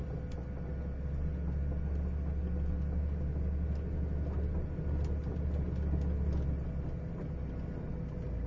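Semi-truck's diesel engine running under load, heard from inside the cab as the truck pulls up a steep, loose dirt slope, with scattered light clicks. The engine note weakens about three-quarters of the way through.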